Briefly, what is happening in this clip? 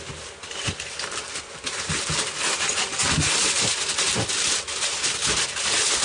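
Aluminium foil crinkling and rustling as it is handled and folded around food.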